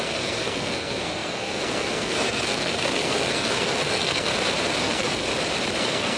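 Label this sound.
wind noise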